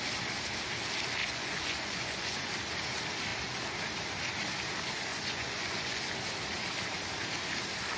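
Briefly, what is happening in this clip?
Heavy rain pouring steadily: a dense, even hiss of falling water with no thunder.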